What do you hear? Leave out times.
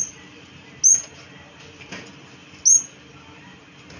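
Caged yellow-bellied warbler (cikrak bambu) calling.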